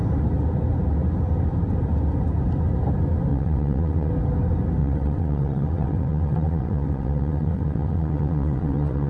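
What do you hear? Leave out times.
Steady low rumble inside the passenger cabin of an Airbus A320 jet, engine and air noise holding an even level.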